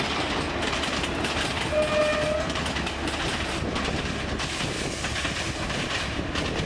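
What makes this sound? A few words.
train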